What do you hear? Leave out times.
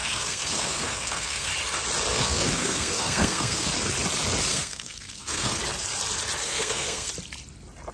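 A jet of water splashing onto a muddy die-cast toy tow truck, rinsing it off.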